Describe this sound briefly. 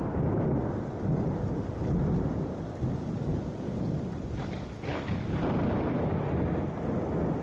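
Heavy rain and strong storm wind, the gusts buffeting the microphone in a loud, low rumble that swells and eases.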